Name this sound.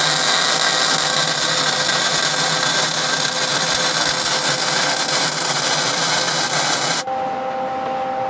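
welder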